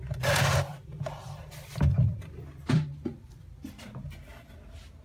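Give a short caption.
A large plastic drum being handled.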